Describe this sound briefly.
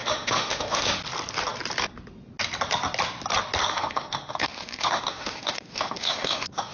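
Glass canning jars clattering and plastic wrap crinkling as a case of new jars is unpacked.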